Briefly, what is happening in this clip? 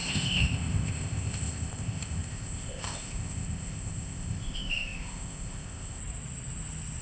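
Steady high-pitched insect drone over a low background rumble.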